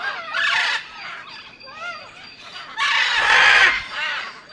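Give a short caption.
Jungle soundscape of many birds calling.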